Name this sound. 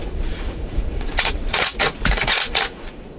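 rifle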